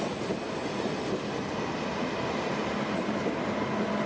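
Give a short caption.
A Deutsche Bahn ICE high-speed train's coaches rolling close past along the platform as the train pulls out: a steady rumble of wheels on rails, with a thin whine over it.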